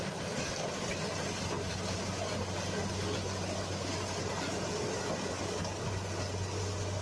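Tracked combine harvester running and cutting and threshing standing corn: a loud, steady drone of engine and machinery with a low hum under a dense rattle.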